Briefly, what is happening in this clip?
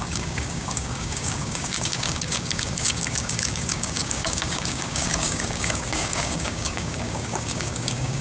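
A cat chewing and crunching a freshly caught mouse, with irregular short wet clicks and crunches.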